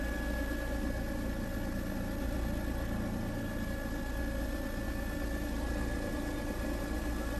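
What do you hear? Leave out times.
Steady drone of a survey aircraft's engine heard inside the cabin. It stays even throughout, with several steady tones over a broad rushing noise.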